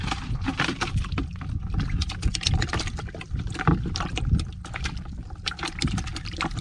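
Water splashing and trickling in a plastic bucket as live shrimp are tipped in from a jar, many small splashes and drips one after another over a low rumble.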